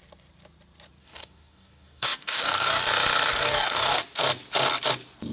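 Cordless drill driving screws into wooden siding through a hose bib mounting block: one long run of about a second and a half partway in, then a few short bursts.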